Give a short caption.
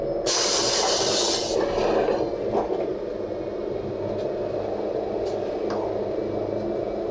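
Inside a LiAZ 5292.67 city bus.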